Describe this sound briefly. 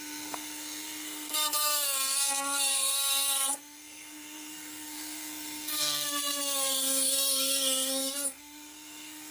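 Flexible-shaft rotary tool with a small cutting wheel running with a steady whine, with a loud rasping grind each time the wheel is pushed into the edge of a vacuum-formed plastic part.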